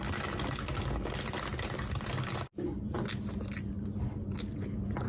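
Close-up crackles and clicks. They thin out after a brief dropout about two and a half seconds in.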